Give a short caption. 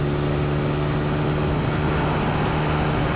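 A small vehicle's engine under way.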